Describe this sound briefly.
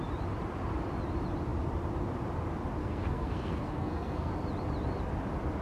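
Bull-headed shrike calling faintly: short high chirping notes in runs of a few at a time.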